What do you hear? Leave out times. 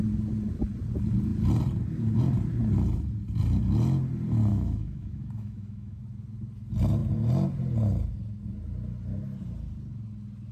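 Dodge Stealth R/T's naturally aspirated 3.0 L V6 idling through an aftermarket downpipe, high-flow cat and Maximal Single Shot muffler with its silencer insert removed, giving a deep tone. It is blipped.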